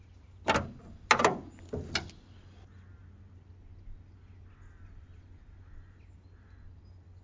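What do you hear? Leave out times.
Crows cawing now and then over a steady low hum.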